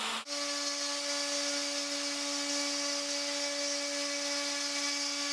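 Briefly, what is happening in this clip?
Homebuilt CNC machine running while cutting a logo: a steady motor whine over a cutting hiss.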